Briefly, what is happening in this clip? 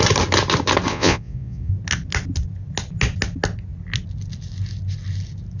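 Toy packaging being handled.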